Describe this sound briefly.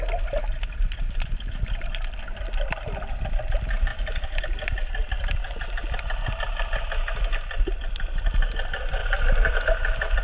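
Underwater ambience picked up by a camera held below the sea surface.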